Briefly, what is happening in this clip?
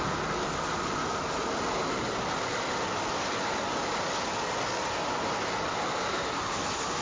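Kintetsu electric train running through a station: steady rumble of wheels on rail.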